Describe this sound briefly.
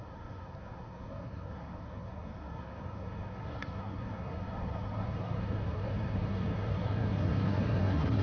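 CSX diesel locomotive hauling a freight train, its engine drone and rumble growing steadily louder as it approaches.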